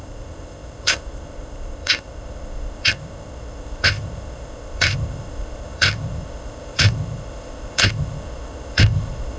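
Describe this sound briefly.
A heavy thud as a body hits the floor.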